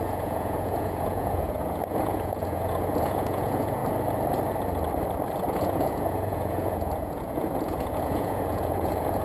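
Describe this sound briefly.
Motorcycle engine running steadily while riding on a gravel road, mixed with wind rushing over the microphone and tyre noise on the loose surface.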